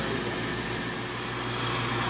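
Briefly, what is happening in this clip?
Steady roar of gas crossfire burners as neon glass tubing is heated and welded in the flames.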